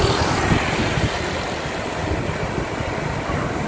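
Steady rushing outdoor road noise, recorded while cycling along a city street.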